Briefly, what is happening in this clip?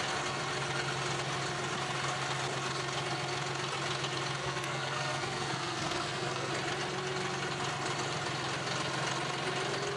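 John Deere 5075E tractor's diesel engine running at a steady idle, its low hum unchanging throughout.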